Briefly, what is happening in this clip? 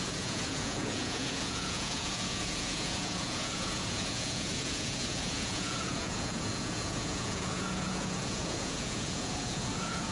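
Five-axis CNC router spindle cutting a mold block: a steady machine noise with a faint high whine, growing brighter and easing back several times as the head moves through the cut.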